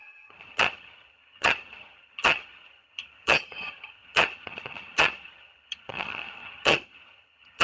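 Glock 17 9mm pistol fired in a steady string, about nine sharp shots just under a second apart. Steel targets ring with a clang after the first shot and again around three and a half seconds in.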